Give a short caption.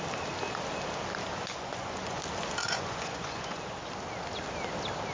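Steady rain falling, an even hiss with a few sharp ticks.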